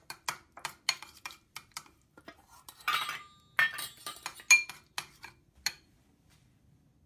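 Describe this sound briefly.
A metal spoon clinking and scraping against a ceramic bowl and stainless steel cat bowls clanking on a countertop.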